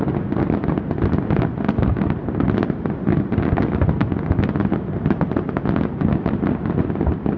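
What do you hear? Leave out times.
Aerial fireworks display: a dense, continuous barrage of shell bursts and rumbling booms.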